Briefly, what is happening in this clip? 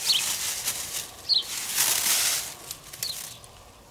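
Plastic tape lure rustling in bursts as it is handled and bundled up.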